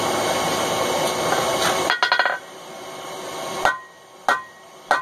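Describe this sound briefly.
Blacksmith's hammer striking red-hot mild steel bar stock on an anvil, forging the boss of a tong half.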